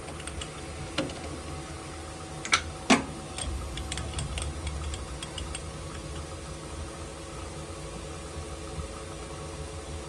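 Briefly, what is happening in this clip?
Metal lathe running with a steady hum while a cutting tool works a spinning tungsten disc.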